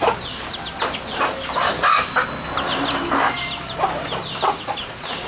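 Domestic hen clucking while her chicks peep, with many short, high, falling peeps throughout and a louder call a little past one and a half seconds in.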